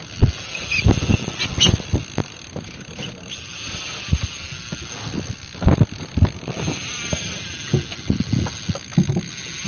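A fishing reel being worked against a big fish on the line: mechanical clicking and ratcheting from the reel, with irregular sharp knocks.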